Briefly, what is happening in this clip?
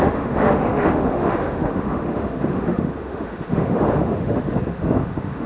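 Strong gusty wind buffeting the microphone: a rushing noise that comes in irregular surges.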